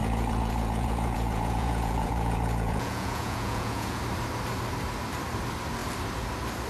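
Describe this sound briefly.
Car engine idling steadily, an even low hum with no revving.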